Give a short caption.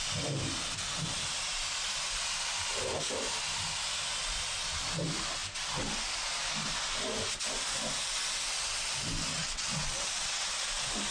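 Compressed-air spray gun hissing steadily as it sprays primer onto a truck body.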